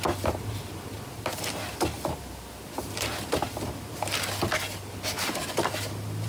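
Pages of a large paperback book being turned by hand: quiet, scattered paper taps and rustles, about ten in all, over a faint steady low hum.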